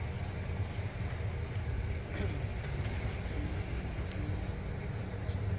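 A steady low rumble with a hum running under it, and faint voices now and then in the background.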